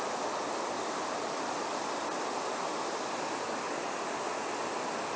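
Small tiered waterfall, creek water spilling over layered rock ledges in a steady, even rush.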